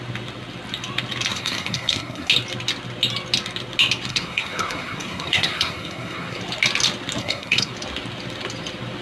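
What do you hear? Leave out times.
Battered green chillies (chilli bajji) deep-frying in hot oil in a kadai: a steady sizzle with frequent sharp crackles and pops.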